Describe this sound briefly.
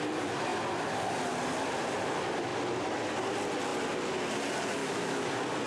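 A field of dirt super late model race cars running at speed around the track, their V8 engines merging into one loud, steady engine noise whose pitch wavers as the cars move through the turns.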